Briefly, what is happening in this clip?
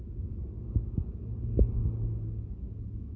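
A low steady hum with a few dull thumps.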